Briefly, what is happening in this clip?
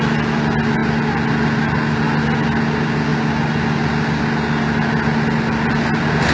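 Fire engine running steadily: a constant low engine hum under a broad rushing noise.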